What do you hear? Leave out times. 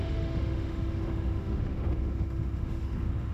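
A motor vehicle running steadily on the road, a loud low rumble with road noise.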